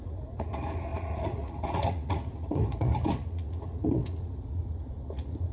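Metal pop-up drain rod and linkage under a bathroom sink being handled and moved out of the way: a few sharp knocks and clicks, the loudest a cluster about three seconds in and another about a second later, over a steady low hum.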